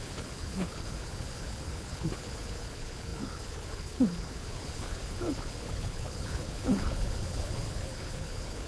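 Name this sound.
rain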